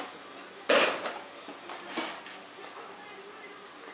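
Workshop handling noises: one sharp knock about a second in, the loudest sound, followed by a few lighter clinks and knocks.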